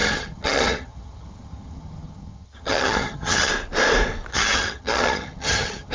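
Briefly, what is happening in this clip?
A person breathing deep and fast.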